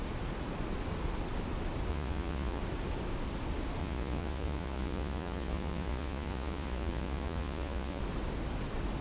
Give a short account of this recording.
On a bridge that crosses the border river Our. The bridge also functions as a dam and their is a small waterfall on the other side. The sound of the hissing, falling water. Stolzembourg, Brücke und kleiner Wasserfall, Auf einer Brücke, die den Grenzfluss Our überquert. Die Brücke funktioniert auch als Damm. Auf der anderen Seite ist ein kleiner Wasserfall. Das Geräusch von rauschendem und fallendem Wasser. Stolzembourg, pont et petite chute d'eau, Sur un pont qui enjambe la rivière frontalière Our. Le pont fait aussi office de barrage et une petite chute d’eau s’est formée de l’autre côté. Le bruit de l’eau qui chante en tombant. Project - Klangraum Our - topographic field recordings, sound objects and social ambiences